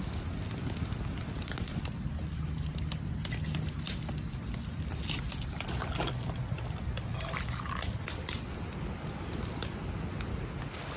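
Wood campfire crackling with a few sharp pops, then light clicks and rustling as a drink-mix packet is emptied into plastic and metal camp cups, over a low steady background rumble.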